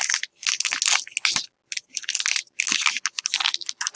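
Foil booster pack wrapper crinkling as it is handled, in irregular rustling bursts with a short pause about two seconds in.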